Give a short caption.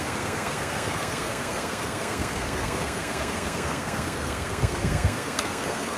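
Water rushing steadily through a freshly breached beaver dam as the pond drains and cascades down a narrow channel.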